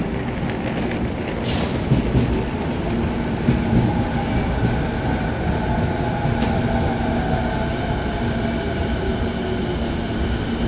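Steady hum and whine of the E491 series East i-E inspection train's onboard electrical equipment while it stands at the platform, with two short clicks, one about two seconds in and another near seven seconds.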